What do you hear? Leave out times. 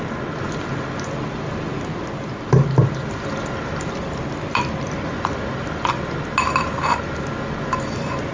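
Wooden spoon stirring and scooping salmon roe in its soy marinade in a porcelain bowl.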